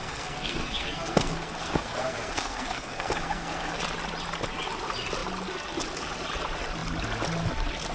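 Shallow stream running over a rocky bed, with a few sharp clicks of footsteps on the river stones.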